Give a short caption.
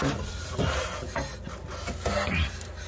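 Exhaust parts rubbing and knocking as a steel muffler is worked onto its rubber exhaust hanger.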